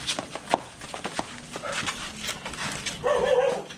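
Knocks and clatter as a motorcycle is lifted and set onto a metal hitch-mounted carrier, with a dog yelping briefly about three seconds in.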